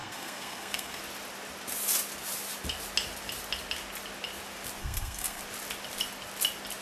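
Rolling pin rolled back and forth over cookie dough between two sheets of baking paper: the paper rustles and crinkles with each stroke, with a few soft knocks.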